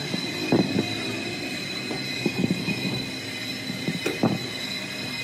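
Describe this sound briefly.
Steady high-pitched mechanical whine of a workshop machine, with a few short metallic knocks.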